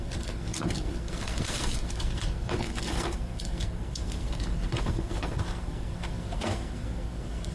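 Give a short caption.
Foil packs of 2020 Panini Mosaic hobby football cards being torn open and crinkled, with irregular sharp clicks and taps as the packs and cards are handled on the table.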